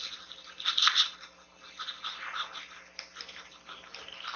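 Black teardrop makeup sponge dabbed against the skin of the face to blend foundation: faint, irregular soft pats in small clusters.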